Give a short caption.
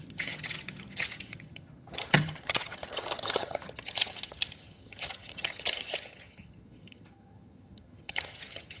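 Plastic packaging crinkling and rustling in irregular bursts as first aid supplies are handled and unwrapped, with a few sharp snaps.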